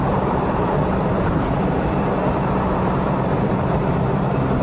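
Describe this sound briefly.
Steady engine and road noise of a vehicle cruising at highway speed, heard from inside the cabin.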